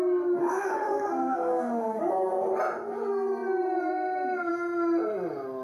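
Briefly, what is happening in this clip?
Dogs howling: basset hounds howling from a TV speaker, with a doodle howling along.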